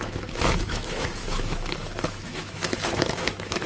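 Clear plastic bag around a PC power supply crinkling as the unit is handled and lifted out of its packaging, a dense run of small crackles.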